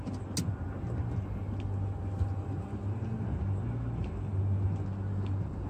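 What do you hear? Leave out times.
Car driving slowly, a steady low engine and road rumble heard from inside the car, with a few faint clicks.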